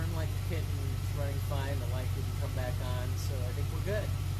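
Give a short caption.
A C4 Corvette V8 idling steadily, a low even hum with no revving.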